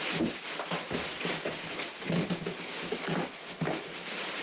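Black plastic bag rustling and crinkling as it is rummaged through inside a plastic storage tote, with a few sharp crackles or knocks, the loudest a little over two seconds in.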